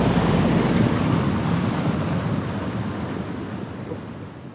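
Steady rushing of river water mixed with wind on the microphone, fading out gradually toward the end.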